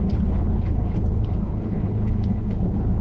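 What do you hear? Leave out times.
Steady low drone of a car's engine running at idle, heard from inside the cabin, with faint chewing and small clicks of utensils or food now and then.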